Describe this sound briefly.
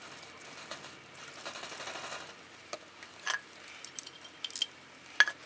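Small fire of WD-40 and motor oil burning around a match.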